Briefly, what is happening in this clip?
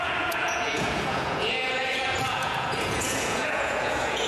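Indoor futsal game in a reverberant sports hall: players calling out to each other over the scattered thuds of the ball being kicked and feet on the wooden floor.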